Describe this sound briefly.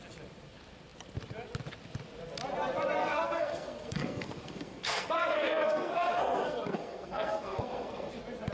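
Footballers shouting to each other across an indoor pitch, with several sharp thuds of the ball being kicked.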